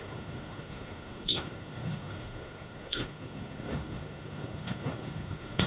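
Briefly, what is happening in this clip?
Small pet nail clippers snipping a two-week-old puppy's claws.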